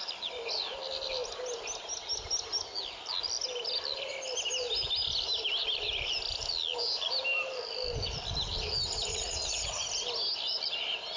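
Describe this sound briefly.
Dense chorus of many songbirds singing at once.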